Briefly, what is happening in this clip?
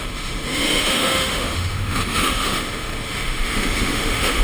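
Snowboard sliding and carving over groomed snow, a continuous scraping hiss mixed with wind rushing over the camera microphone.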